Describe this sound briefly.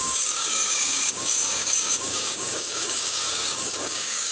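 Power tool running.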